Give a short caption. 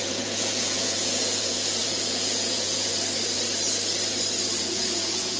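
Steady workshop power-tool noise.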